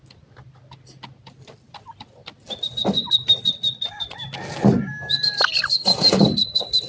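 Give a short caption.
Grey francolin calling.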